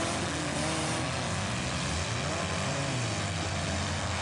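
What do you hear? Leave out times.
Many demolition derby cars' engines running and revving together, their pitches rising and falling as the cars accelerate, reverse and ram one another, with occasional impacts of cars colliding.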